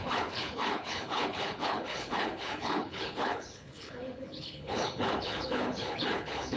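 Handsaw cutting through a wooden stud: rapid, even back-and-forth strokes, about three a second, with a pause of about a second near the middle before the sawing starts again.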